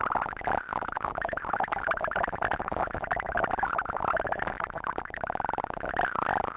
LIQUID PLASTIC
sound created using a sampler and effects